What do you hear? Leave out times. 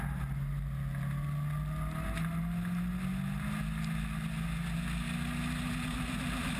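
Onboard sound of a Caterham R300 Superlight race car's engine at racing revs. Its pitch climbs and falls again and again with the throttle and gear changes, over a steady rush of wind and road noise.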